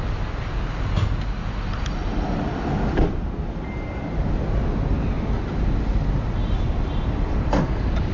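Steady low rumble of traffic, with a car door of the Beijing X7 SUV shutting with a thump about three seconds in and a sharp click near the end as the bonnet latch is released.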